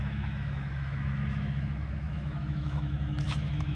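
Steady low hum of a motor vehicle engine running, with a brief sharp tick about three and a half seconds in.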